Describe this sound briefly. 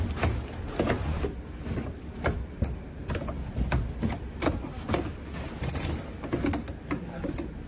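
Clothes on plastic hangers being handled on a closet rail: quick, irregular clicks and knocks as the hangers tap each other and the rail, over fabric rustling.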